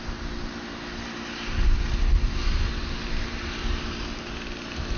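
Self-propelled track geometry car TGC 4 with its engine droning steadily as it moves along the track. From about one and a half seconds in, low rumbling gusts of wind hit the microphone.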